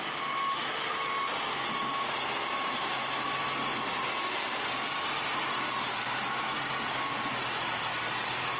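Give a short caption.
Semi-truck's diesel engine running as the rig manoeuvres.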